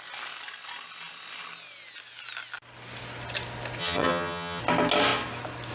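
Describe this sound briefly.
Cordless drill boring a hole through the compressor's steel pump mounting plate, its motor running steadily.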